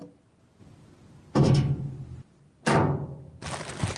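Two hard thumps about a second and a half apart, each with a short ringing decay, the second louder. Then near the end, a rustle of a plastic bag as a plastic cup scoops into glass-bead blasting media.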